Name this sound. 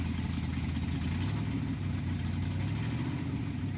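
car engine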